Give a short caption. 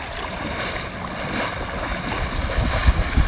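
Wind buffeting the microphone, with sea water sloshing and splashing around a man's legs as he wades out of the shallows.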